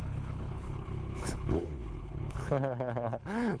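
Yamaha R1 inline-four motorcycle engine idling steadily, with a person's voice and laughter over it in the last second or so.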